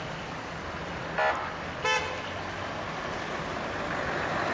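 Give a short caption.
Steady vehicle engine and traffic noise.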